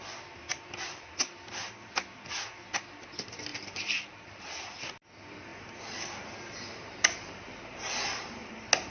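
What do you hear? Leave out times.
Small magnetic balls clicking and snapping together as they are pressed into rows and slid across a tabletop: irregular sharp clicks over a faint steady hiss.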